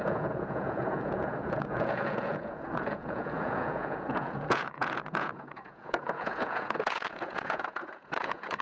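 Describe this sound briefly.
Heavy road and engine noise inside a car's cabin as it drives fast on a snowy road.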